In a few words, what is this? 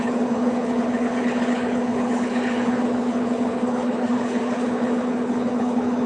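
lathe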